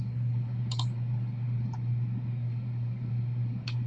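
Computer mouse clicking: two sharp clicks about three seconds apart, with a fainter one between, over a steady low electrical hum.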